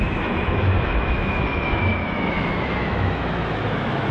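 Formation of two EA-18G Growler jets and an FG-1D Corsair flying past: a steady rushing jet roar, with a high whine that slowly falls in pitch over the first few seconds.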